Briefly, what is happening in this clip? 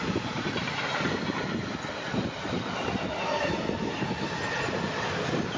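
Freight train passing close at speed behind a Class 186 (Bombardier TRAXX) electric locomotive.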